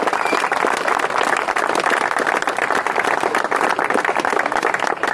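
Crowd applauding, a dense run of hand claps that thins out near the end.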